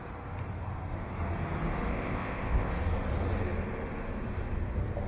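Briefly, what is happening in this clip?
Road traffic and bus engines: a steady low engine rumble.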